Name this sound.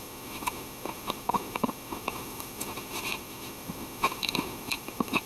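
clicks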